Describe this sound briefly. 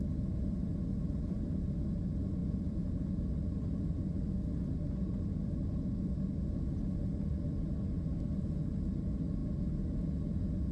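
Steady loud rumble of a Boeing 767-300's engines and rushing air, heard inside the passenger cabin, with a faint steady whine above it.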